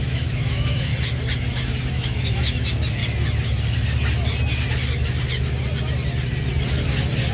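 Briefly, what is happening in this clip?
A large flock of gulls calling continuously, many short high squealing cries overlapping, over a steady low drone.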